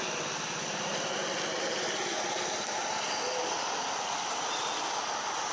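Steady outdoor forest ambience: an even hiss with faint, steady high-pitched tones running through it, and no distinct calls or events.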